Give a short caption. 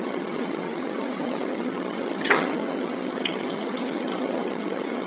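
Bananas in brown-sugar caramel sizzling steadily in a frying pan, with a few sharp clinks of a glass bottle and a metal measuring jigger as rum is measured out.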